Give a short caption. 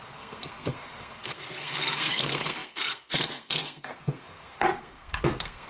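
Ryobi cordless drill driving screws into plywood pocket holes in two short runs, with several sharp knocks of wood being handled between them.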